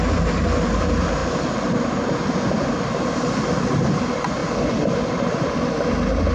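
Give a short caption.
Heavy diesel truck engine running steadily.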